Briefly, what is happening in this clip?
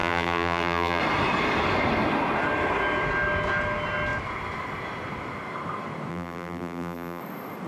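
Level crossing bells ring in an even pulse while a passenger train hauled by an NR class diesel-electric locomotive, with six carriages, passes close by. The wheels make a steady rumble and clickety-clack that fades away as the last carriage goes.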